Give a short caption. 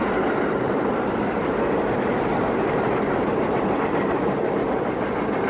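Stainless-steel New York City subway train passing through the station on the express track without stopping.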